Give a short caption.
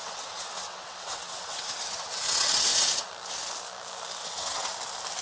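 Lego Technic toy car driving across a wooden floor: its small Tomy gearbox motor and plastic gears whirring with a hissing rattle.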